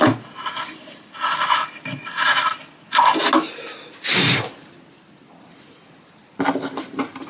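Hand reamer scraping round the freshly drilled control holes in the wooden top of a 1950 Silvertone archtop guitar, a few short rasping strokes, followed by a louder brief rush of noise near the middle. Near the end, small metal clicks as control hardware is handled.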